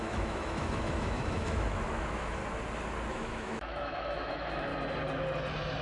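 Steady, even roar of a US Navy LCAC hovercraft running over water, its gas turbines and spray blending together. About four seconds in it cuts to the duller, steady engine hum of an eight-wheeled armoured vehicle driving.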